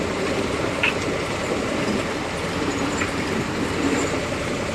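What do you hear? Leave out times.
Ginger washing machine running: a steady mechanical noise, with a few sharp clicks.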